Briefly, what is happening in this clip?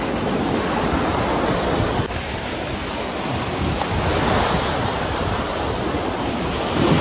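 Sea waves breaking and washing over a rocky shore, swelling and ebbing a few times, with wind noise on the microphone.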